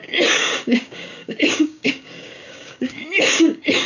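A woman coughing four times into her fist, with the loudest coughs about half a second in and again a little after three seconds.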